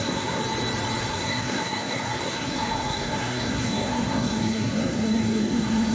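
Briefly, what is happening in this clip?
Pet treat extrusion line running: a steady machine hum with several constant whining tones.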